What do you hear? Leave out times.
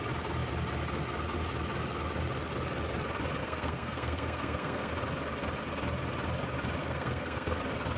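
Small fishing boat's engine running steadily, a constant low rumble.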